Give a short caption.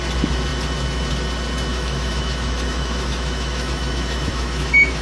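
Ricoh MP C copier's control panel beeping as its touchscreen keys are pressed repeatedly.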